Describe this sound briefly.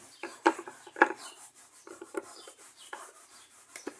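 Hands handling a washing-machine ball bearing and its plastic housing: irregular rubbing and scraping with a few sharp clicks.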